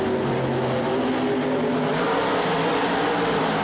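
Several IMCA modified race cars' V8 engines running hard together at once, each at its own pitch, rising and falling slightly as the cars go through the turn.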